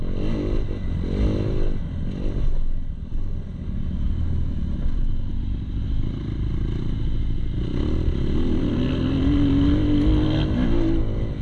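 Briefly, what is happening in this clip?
2019 Kawasaki KX250 motocross bike's four-stroke single-cylinder engine revving up and easing off as it is ridden over a dirt track, heard close up from the bike.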